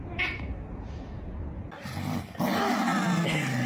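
A chihuahua growling and snarling, starting a little over halfway through. Before it, only a low steady rumble with one short sound.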